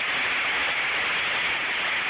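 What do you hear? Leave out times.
Heavy rain hitting a covered patio roof: a loud, steady hiss with no let-up.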